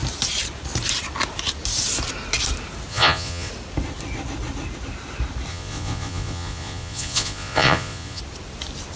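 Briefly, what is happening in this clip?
Cardstock pieces being handled, glued and pressed down on a craft mat: faint rustles, scrapes and small clicks.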